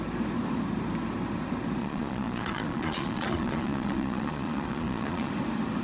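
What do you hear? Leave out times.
JCB 3DX backhoe loader's diesel engine running steadily while its hydraulics work the backhoe arm and bucket digging soil.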